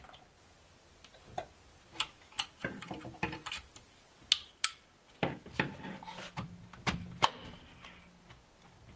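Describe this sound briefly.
Scattered plastic clicks and knocks of an accelerator pedal assembly being pushed onto its floor mount and its wiring plug fitted by hand.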